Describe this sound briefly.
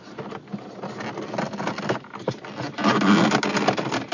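Plastic dashboard trim on a Lexus CT being pried and worked loose with a plastic panel removal tool: bursts of scraping and creaking of the air vent panel.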